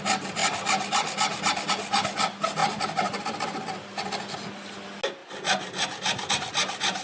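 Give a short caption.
Thin-bladed hand frame saw cutting shallow kerfs into the edge of a wooden board: quick back-and-forth rasping strokes in several bouts, with short pauses between cuts.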